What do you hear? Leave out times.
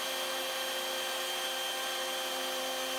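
CNC router spindle running at about 19,000 RPM while a 3/16-inch end mill mills a slot in sheet metal: a steady high whine over the cutting noise.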